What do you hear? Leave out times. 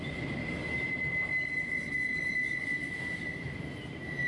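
Loaded autorack freight cars rolling past with a steady rumble of steel wheels on rail. Thin, high wheel squeals rise over it now and then.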